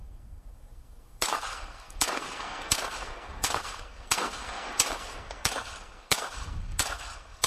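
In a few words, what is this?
pistol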